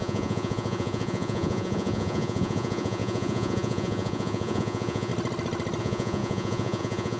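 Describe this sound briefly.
Engine of a bangka (wooden outrigger fishing boat) running steadily under way, a loud, fast-pulsing mechanical drone.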